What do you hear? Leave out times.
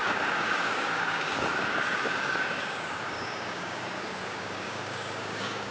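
City traffic and streetcars.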